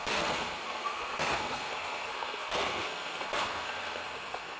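Aerial firework shells bursting: four sharp bangs at uneven intervals over the first few seconds, each followed by a short echo, over steady background noise.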